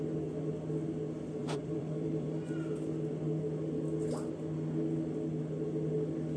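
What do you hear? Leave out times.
Steady low electrical hum with a few faint clicks spread through it.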